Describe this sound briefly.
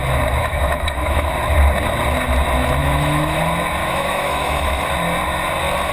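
Race car engine heard from inside the cabin, revving up and dropping back again and again as the car is driven hard.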